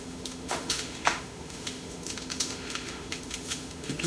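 Hand pressing and rubbing salt and pepper into raw short rib beef in a tray: faint soft squishes and a few light taps, the sharpest about a second in, over a steady low hum.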